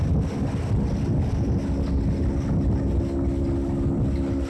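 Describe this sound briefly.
A Mercury 40 hp two-stroke outboard running at high, steady revs as a jon boat planes past.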